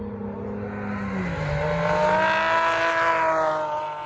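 Historic touring car engine at full throttle passing along the circuit, its note climbing in pitch as it accelerates through the gears. Loudest about halfway through, then falling away sharply near the end.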